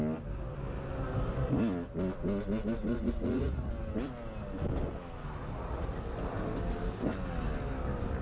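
Yamaha dirt bike engine being ridden hard, revving up and dropping back in pitch many times in quick succession with each burst of throttle.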